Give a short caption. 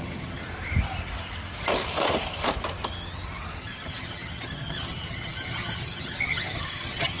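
Electric radio-controlled cars running, with high-pitched motor whine and tyre squeal coming and going.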